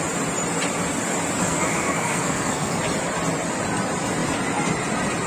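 Small electric kiddie train running along its floor-mounted steel track: a steady running noise with a few faint clicks.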